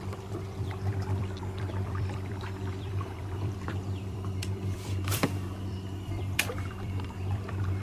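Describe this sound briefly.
A small 3.5 cm surface lure sputtering and splashing across the water as it is reeled in, a lure made to make noise that calls fish.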